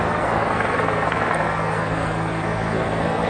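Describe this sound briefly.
A steady mechanical drone, like an engine or rotor running, with a low pulsing hum.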